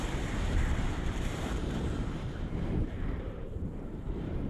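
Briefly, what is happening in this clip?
Wind buffeting the microphone of a camera held out in flight under a tandem paraglider: a loud, rough rumble that swells and eases in gusts.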